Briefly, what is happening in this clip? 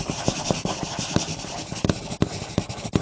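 Pen scratching across paper in quick handwriting strokes, with small taps between strokes; it cuts off suddenly.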